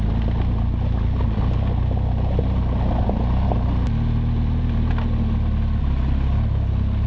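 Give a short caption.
BMW R1200GS Adventure's boxer-twin engine running steadily under way on a gravel track.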